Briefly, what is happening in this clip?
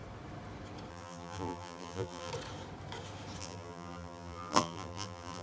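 Snap-on plastic lid being pried off a paper cup: a few light clicks and crinkles of the plastic.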